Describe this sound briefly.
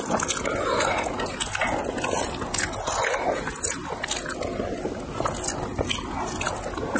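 Two people eating rice and fish curry by hand: quiet chewing with many scattered small clicks.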